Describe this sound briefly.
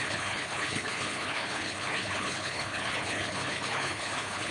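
Braiding machine running steadily, its silk bobbins circling as it braids a sfifa cord.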